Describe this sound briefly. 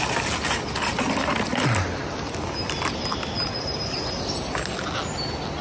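Steady rush of water from the rapids below a dam, with a few scattered knocks and rustles.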